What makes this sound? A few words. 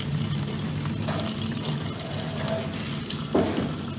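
water tap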